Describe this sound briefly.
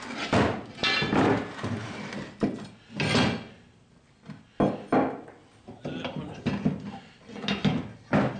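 Rusty steel leaves of a 1962 Dodge D100 front leaf spring clanking and scraping against one another and on a wooden bench as they are handled and stacked, with many sharp knocks and a few longer metallic scrapes.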